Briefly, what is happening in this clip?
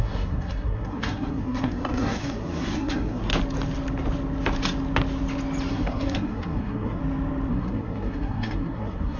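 Light clicks and knocks of hand work on a fibreglass deck: an epoxy brush working around the hatch opening and a plywood hatch base being handled. They sit over a steady low rumble.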